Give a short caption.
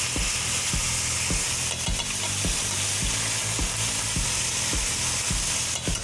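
Pork and eggplant sizzling steadily in a frying pan as they are stir-fried together with chopsticks.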